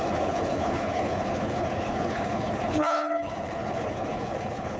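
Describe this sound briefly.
Dalian-built DF class diesel-electric locomotive running loud and steady as it hauls wagons past, wheels rolling on the rails.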